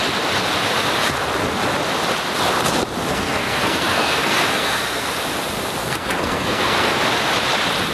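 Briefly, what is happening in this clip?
Ocean waves washing onto a sandy shore.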